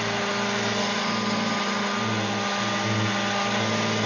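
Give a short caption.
Nearly 70-year-old Hoover 119 upright vacuum cleaner running steadily while pushed back and forth over a rug, vacuuming up carpet powder. A constant motor hum with a high airy hiss on top, its low hum wavering slightly with each stroke.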